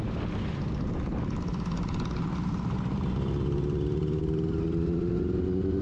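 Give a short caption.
Motorcycle engine running on the road.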